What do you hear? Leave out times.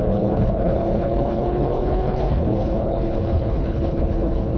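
Yamaha R1 inline-four with a Graves aftermarket exhaust idling at a stop.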